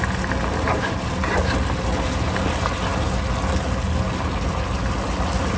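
Ground-pork lumpia filling with soy sauce simmering in a skillet: a faint, steady sizzle, with a few light scrapes and taps as a spatula is stirred through it.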